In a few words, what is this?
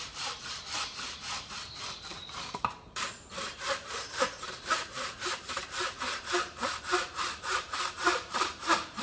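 hand saw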